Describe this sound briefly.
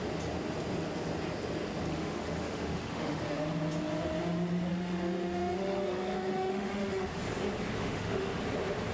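Škoda 14Tr01 trolleybus heard from inside the cabin while under way.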